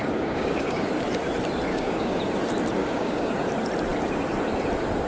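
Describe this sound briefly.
Steady outdoor wind noise on the microphone, with a few faint small clicks as the spinner and hook are handled.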